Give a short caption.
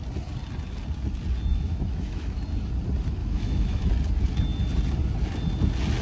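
Wind-driven heavy rain of a wet microburst lashing a moving vehicle, with the gusts rumbling on the microphone. The rush of wind and rain builds steadily louder.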